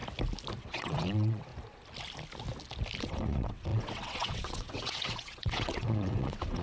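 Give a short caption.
Oars rowing an inflatable boat.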